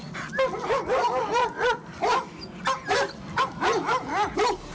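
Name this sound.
dog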